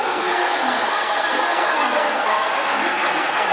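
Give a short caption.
Meitetsu electric commuter train pulling out of the platform and starting to roll past: a steady, loud hissing noise with faint rising motor tones as it picks up speed.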